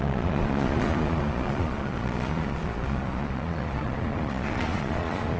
Kaohsiung, Taiwan - in the street
Restaurant are cleaning and washing dishes, Traffic Noise, Sony Hi-MD MZ-RH1, Sony ECM-MS907